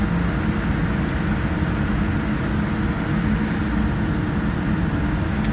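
Steady low rumble of a jet airliner heard from inside the cabin as the plane moves on the ground.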